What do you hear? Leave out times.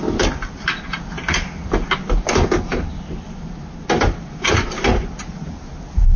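Radiator being test-fitted into a pickup's front radiator support: a series of irregular metal knocks and clanks as it is shifted and pressed into place.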